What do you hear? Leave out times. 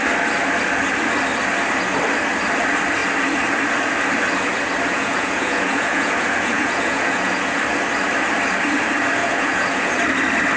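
Lulzbot TAZ 6 3D printer running while printing.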